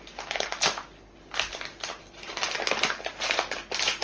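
Gift wrapping paper being torn open and crumpled by hand as a small present is unwrapped, crinkling in irregular bursts with a short lull about a second in.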